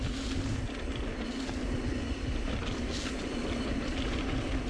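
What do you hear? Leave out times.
Specialized Turbo Levo SL e-mountain bike riding fast down rough dirt singletrack: tyres rumbling over the ground and the bike rattling and clattering without a break, with a steady low hum underneath.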